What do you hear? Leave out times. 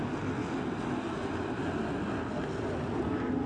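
Engines of several BriSCA F1 stock cars, big V8s, running together in a loud, steady mass of engine noise.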